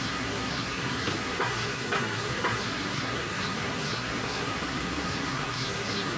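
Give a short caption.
Steady rumble of road traffic, with a bird giving short, high, falling chirps over and over.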